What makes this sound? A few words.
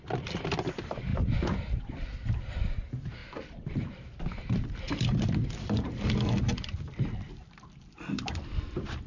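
boat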